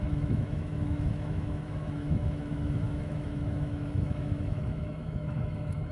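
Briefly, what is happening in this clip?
Diesel engines of a farm tractor and a backhoe loader running steadily at close range, a low even drone.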